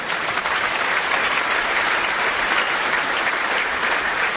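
Large theatre audience applauding, swelling toward the middle and then slowly easing off.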